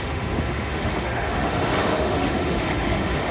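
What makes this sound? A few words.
freight train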